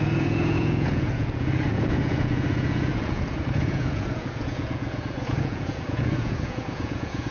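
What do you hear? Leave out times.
Cruiser motorcycle engine running under the rider in slow traffic.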